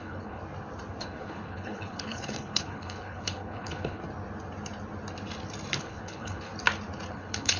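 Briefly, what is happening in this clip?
Dried fish (danggit) being torn apart by hand.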